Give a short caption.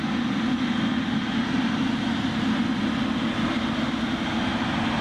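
Heavy diesel farm machinery running steadily.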